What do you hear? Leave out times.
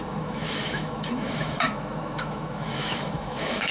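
Olive oil poured from a glass bottle over bacon-wrapped meat rolls in a stainless-steel tray: faint soft trickling.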